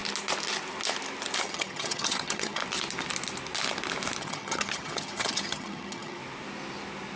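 Foil wrapper of a Panini Threads trading card pack crinkling as it is handled and pulled open. The sharp crackles die away about five and a half seconds in.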